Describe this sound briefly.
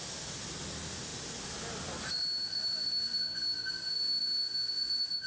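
Ride-on live-steam miniature locomotive standing with steam hissing steadily.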